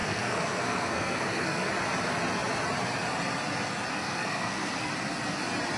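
Harbor Freight propane flamethrower torch running flat out, a loud steady rushing roar of the flame jet as it sears steaks.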